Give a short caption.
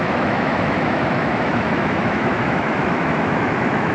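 Fast-flowing river rushing over rocks.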